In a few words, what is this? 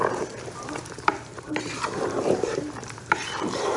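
stirring pot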